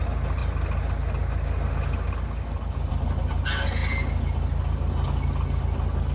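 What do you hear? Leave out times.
Massey Ferguson MF 30 industrial tractor engine running steadily while its Farmi 501 winch drags a heavy log uphill. Three short, louder snaps come from the log dragging through brush and branches.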